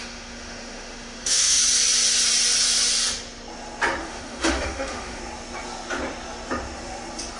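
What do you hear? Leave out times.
Haas EC-630 horizontal machining center's automatic tool changer cycling.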